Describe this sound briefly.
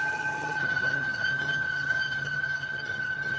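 Miniature park train running along its track, heard from an open passenger car.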